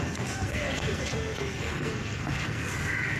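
Background children's voices on an open playground, with scattered sharp taps or clicks.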